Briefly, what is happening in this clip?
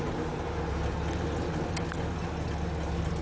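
Chevrolet 283 small-block V8 with a four-barrel Edelbrock carburetor running steadily as the 1962 C10 pickup cruises at low speed, heard from inside the cab.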